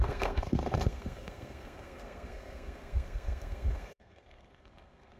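Thunder rumbling with sharp crackles, fading away over about two seconds. A fainter low rumble comes about three seconds in, then the sound cuts off suddenly.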